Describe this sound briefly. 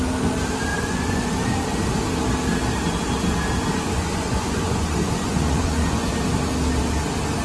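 Interior running noise of a 2023 Siemens LRV4 light-rail car: a steady rumble.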